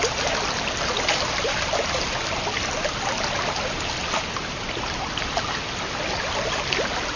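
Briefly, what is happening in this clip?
Shallow river water running and rippling.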